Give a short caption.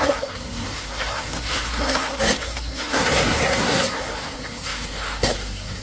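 Water trickling and splashing unevenly, with frequent short irregular splashes.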